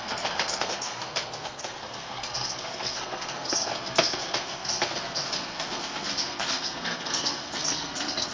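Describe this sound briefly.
Model train running on its track: a small diesel locomotive hauling a rake of empty beet wagons, with fast irregular clicking and rattling from the wheels and wagons over a steady low running noise.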